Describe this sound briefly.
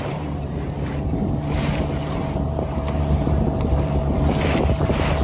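A sailboat's motor running steadily as the boat motors through choppy water with its sails down, with wind buffeting the microphone and water splashing against the hull.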